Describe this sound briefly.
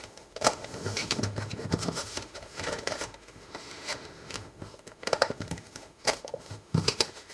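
Cardstock being handled at a craft desk: paper rustling, with many scattered sharp clicks and taps.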